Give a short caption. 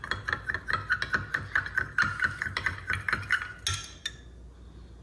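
A thin metal stir stick clinking and scraping rapidly against the inside of a glass measuring cup while stirring liquid soft plastic, with a light glassy ring.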